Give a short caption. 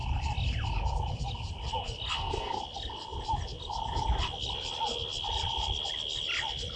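Bush ambience of insects and birds: a steady high insect drone with very fast ticking, and many short bird calls that fall in pitch, scattered throughout.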